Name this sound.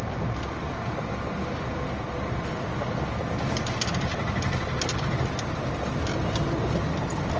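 car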